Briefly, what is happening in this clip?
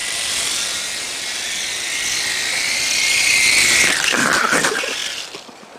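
Small electric motor and rotor of a toy RC cockroach helicopter whirring at a steady high pitch.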